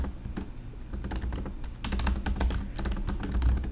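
Typing on a computer keyboard: scattered keystrokes at first, then a quicker run of keys from about two seconds in.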